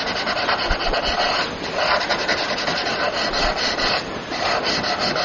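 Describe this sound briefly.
Graphite pencil scratching across drawing paper in quick shading strokes, a rasp that swells and fades with each stroke.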